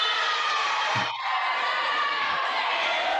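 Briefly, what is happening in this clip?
Indoor volleyball match audio in a gymnasium: a steady din of many voices from the stands and court.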